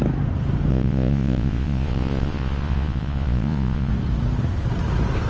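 Motorbike engines running at low speed in crawling traffic, a steady low engine noise, with crowd voices in the background.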